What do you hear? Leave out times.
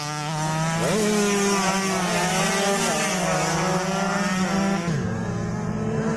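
Two-stroke Yamaha F1ZR-type race motorcycles of the 130 cc class running on the circuit, their engine notes rising and falling again and again as they rev and shift, over a steadier engine drone.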